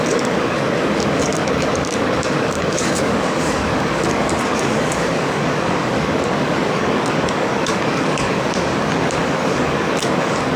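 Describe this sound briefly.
Scissors snipping the corners off a stiff plastic OHP transparency sheet: scattered short, sharp clicks over a steady background hiss.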